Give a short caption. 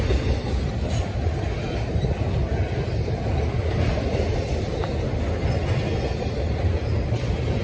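Double-stack intermodal freight train rolling past, its well cars rumbling and clattering over the rails.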